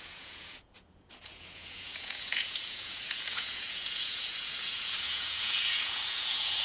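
Coca-Cola poured from a can into a plastic tub over small metal lighter parts, the cola fizzing with a steady hiss that builds up about one and a half seconds in.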